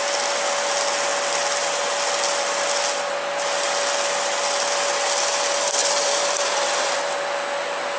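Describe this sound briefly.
Electric chainsaw driving the chain round a long 'Medieval'-style Evil Dead replica bar, running steadily with a constant motor whine.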